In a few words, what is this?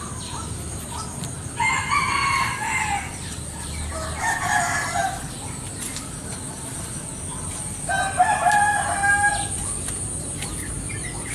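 rooster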